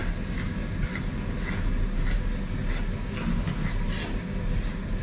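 Fingers rubbing and mixing a small heap of ground spices and coconut oil on a ceramic plate: soft, irregular scraping strokes over a steady low hum.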